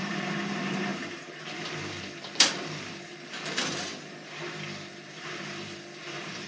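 Hotpoint front-loading washing machine drum turning wet laundry in water, with a steady motor hum and sloshing. A sharp knock about two seconds in is the loudest sound, with a weaker one about a second later.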